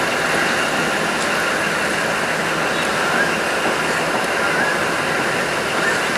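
Sri Lanka Railways Class S11 diesel multiple unit running along the track: the steady noise of its diesel power car and wheels on the rails, with a few short, faint squeaks.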